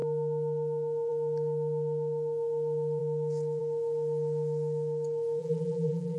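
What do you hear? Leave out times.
Tibetan singing bowls ringing.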